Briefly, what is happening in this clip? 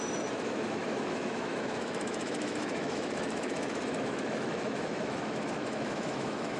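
Class 08 diesel shunter's English Electric six-cylinder engine running steadily close by, with a rattly chug.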